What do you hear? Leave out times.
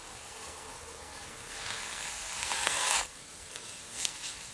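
A hairbrush drawn slowly down through long straight hair in three long strokes, each a soft hiss that swells and cuts off as the brush leaves the ends.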